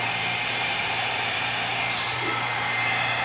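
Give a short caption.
Small handheld hair dryer running steadily, blowing fluid acrylic paint across a canvas: a steady rush of air with a thin high whine from the motor.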